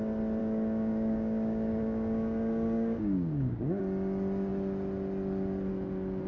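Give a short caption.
Kawasaki Z900 inline-four engine through an Akrapovic carbon full-system exhaust at steady highway cruise, holding one constant pitch.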